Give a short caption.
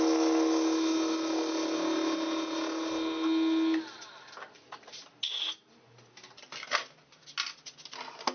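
Wood lathe running while a turning tool cuts into the spinning end grain of the blank, hollowing its core: a steady hum with the hiss of cutting.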